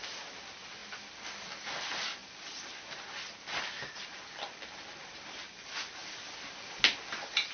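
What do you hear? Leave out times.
Rustling and crinkling as a folded vinyl inflatable pony is pulled from a cloth drawstring bag and unfolded, with a few sharp knocks and clicks.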